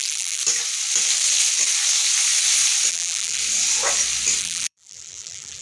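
Sliced onions sizzling in hot oil in a steel karai, with a metal spatula clicking and scraping against the pan as they are stirred. The sizzle cuts off abruptly about four and a half seconds in, then carries on much quieter.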